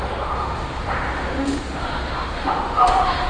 Taoyuan Station, Taoyuan City - Walk to the train station lobby
Walk to the train station lobby, Traffic sound, footsteps